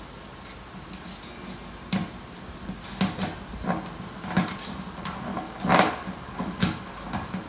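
Irregular light knocks and clicks from handling at a 12-string acoustic guitar's bridge as a new string end and bridge pin are pushed into place, the guitar's top sounding under the fingers. The knocking starts about two seconds in.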